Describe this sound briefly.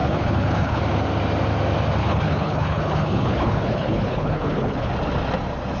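Mack E7 12-litre inline-six turbo diesel of a semi tractor running steadily.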